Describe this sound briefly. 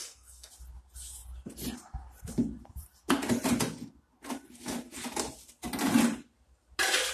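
Floor tiling work: wet mortar scooped and scraped in a plastic bucket and ceramic tiles handled and set down, giving irregular scrapes and knocks with short pauses between.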